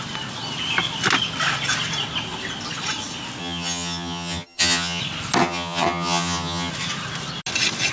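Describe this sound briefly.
Sharp chops of a cleaver striking a wooden chopping block, coming singly and in pairs with pauses between, as a whole fish is cut up; softer handling sounds of the fish on the board fill the gaps.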